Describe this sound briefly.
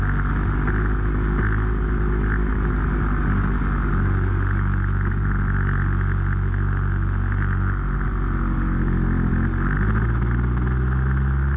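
RC Piper Cub tow plane's engine running in flight with wind rushing over the onboard camera, while towing a glider.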